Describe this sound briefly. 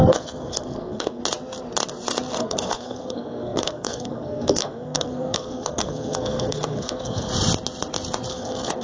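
Gasless arc welding on stainless steel tube: the welding arc crackles and pops irregularly.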